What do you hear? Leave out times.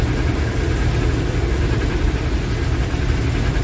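Truck engine running steadily with road noise, heard from inside the cab while driving at an even speed.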